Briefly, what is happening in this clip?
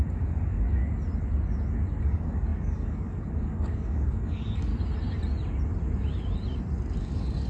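Birds chirping and calling on and off over a steady low rumble.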